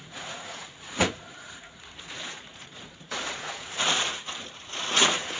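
Cloth rustling, a single sharp click about a second in, then a clear plastic garment bag crinkling and crackling irregularly as it is handled, from just past the middle onward.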